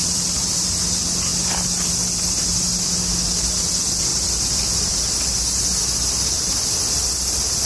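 Steady, high-pitched chorus of insects shrilling without a break, over a faint low steady hum.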